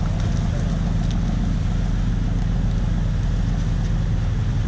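Charter fishing boat's engines running steadily under way, a constant low drone with the rush of wind and churning wake water over it. A couple of light clicks, about a second in and near the end.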